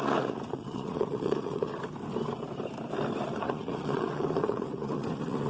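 Hard plastic wheels of a toddler's ride-on push car rolling over asphalt: a steady, gritty rumble.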